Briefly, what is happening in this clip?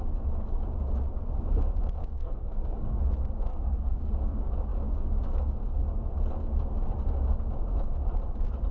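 Coach engine and road noise from the driver's seat while driving: a steady, loud low rumble with faint scattered rattles.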